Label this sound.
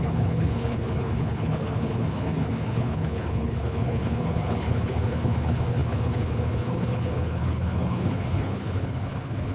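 combine harvester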